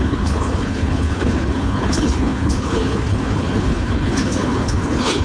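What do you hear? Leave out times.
Freight train cars rolling past on the rails: a steady low rumble of wheels with scattered clacks as the trucks pass over the track.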